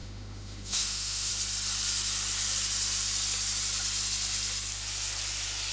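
Mushroom, onion and garlic paste dropping into hot olive oil in a frying pan about half a second in and sizzling steadily as it fries.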